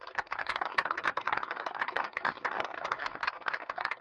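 A crowd of men clapping: loud, dense, hearty applause.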